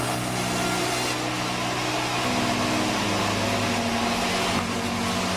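Sawmill band saw running steadily: a continuous machine whir over a motor hum.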